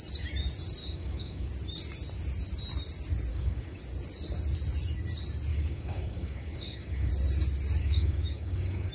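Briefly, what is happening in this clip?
Insects chirring in a continuous, high-pitched drone with a slight pulse.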